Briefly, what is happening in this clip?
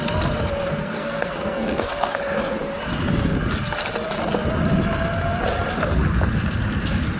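Electric mountain bike's Shimano mid-drive motor whining steadily under pedal assist, over tyre rumble on a dirt trail and scattered clicks and rattles from the bike.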